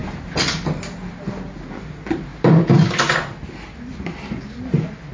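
A few sharp knocks and a brief clatter of objects being handled, the loudest cluster a little over two seconds in.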